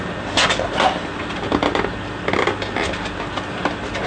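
Fingers scratching and picking at the sealed end flap of a cardboard box, trying to prise it open: irregular faint scrapes and small clicks.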